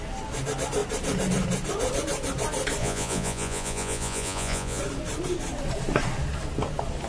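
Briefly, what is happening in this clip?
Colored pencil scratching faintly across a coloring book page in runs of quick strokes, with short pauses between them.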